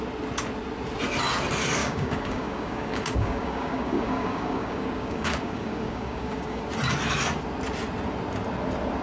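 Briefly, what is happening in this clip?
A metal teaspoon scraping and levering against the plastic dial face of an Audi TT instrument cluster as the gauge pointers are prised off: a few short scrapes and rubs.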